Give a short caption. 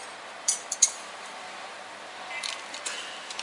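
Knives and forks clinking against metal künefe plates as the dessert is cut.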